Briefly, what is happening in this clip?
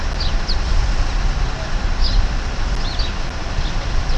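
Small birds chirping over and over above a low rumble from slowly approaching diesel locomotives.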